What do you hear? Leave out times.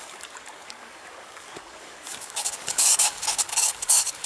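Steady rush of a shallow creek flowing over rocks, with a few faint clicks.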